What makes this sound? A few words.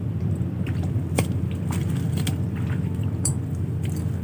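plastic bag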